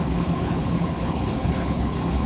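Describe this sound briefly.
Airport ramp noise: a steady low rumble of jet engines and ground equipment, with a faint thin whine above it.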